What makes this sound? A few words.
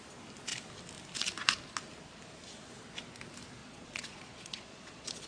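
slime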